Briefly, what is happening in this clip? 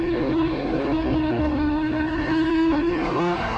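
Racing superbike engine heard close up from a camera mounted on the bike, running hard at track speed: its pitch climbs under acceleration and falls away under braking, several times over.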